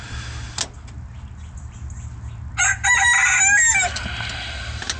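A rooster crows once, about three seconds in, the call lasting just over a second. A steady low rumble runs underneath, and there is a single click about a second in.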